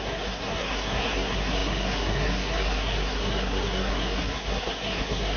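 Steady hum of a running motor, with a constant low drone and no change in pitch.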